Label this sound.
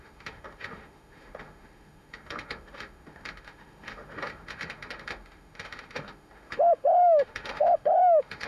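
dove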